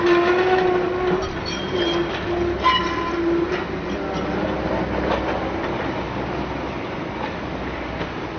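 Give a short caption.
Heritage tram running along its rails.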